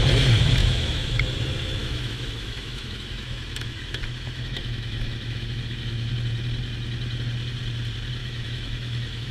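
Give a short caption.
Sports motorcycle engine running at road speed with wind rush.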